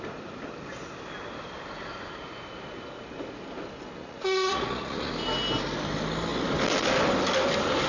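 Street traffic at an intersection: a short vehicle horn toot about halfway through, then the loud, rattling noise of a heavy truck with a long trailer crossing close by, loudest near the end.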